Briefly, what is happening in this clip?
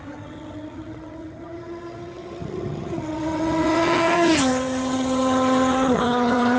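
Sport motorcycle with a loud aftermarket exhaust doing a high-speed flyby.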